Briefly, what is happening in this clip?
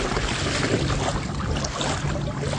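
Wind buffeting the microphone over small waves splashing and lapping against a kayak's hull.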